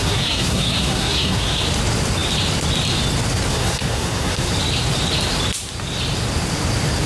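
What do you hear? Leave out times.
Forest ambience.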